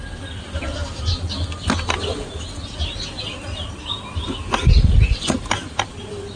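A small knife slicing a peeled clove on a miniature wooden board: a sharp tap about two seconds in, then a cluster of taps and a dull knock near the five-second mark as the blade meets the wood. Faint bird chirps run underneath.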